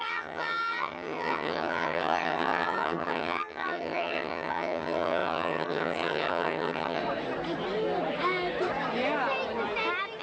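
Indistinct chatter of several voices talking over one another, children's voices among them.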